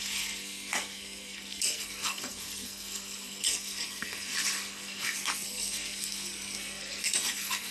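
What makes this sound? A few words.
stirring pan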